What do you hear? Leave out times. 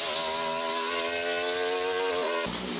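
Wolf GB08 Thunder sports-prototype race car at full racing speed, its engine revving high. The pitch climbs and drops again and again as it accelerates and slows for corners.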